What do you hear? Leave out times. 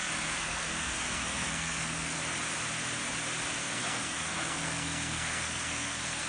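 Oasis Typhoon touchless car wash spraying a car at high pressure: a loud, steady hiss of water jets with a low pump hum underneath.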